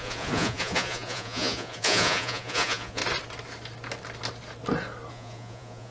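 Clear plastic packaging crinkling and rustling as a small cinnamon roll is pulled out of it. The loudest rustle comes about two seconds in, and the handling dies away after about five seconds.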